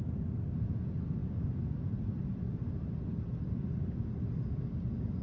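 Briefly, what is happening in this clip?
Steady low cabin noise inside an Airbus A330 airliner on its descent, the hum of its Rolls-Royce Trent 700 engines and the rush of air past the fuselage heard from a passenger seat.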